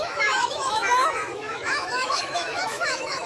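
Several girls talking over one another at once, with other children chattering around them.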